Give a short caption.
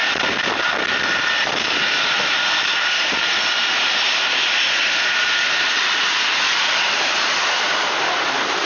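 KC-135 Stratotankers' CFM56 (F108) turbofan engines running at taxi power as the tankers roll past in line: a steady rushing noise with a high, even turbine whine.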